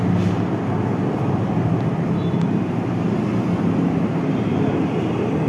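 Steady background room noise: a low hum under an even hiss, with no change.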